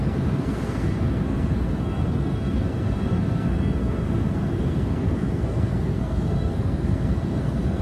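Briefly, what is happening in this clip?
Helicopter in flight, heard on board: a loud, steady drone of rotor and engine, with faint steady whine tones above it.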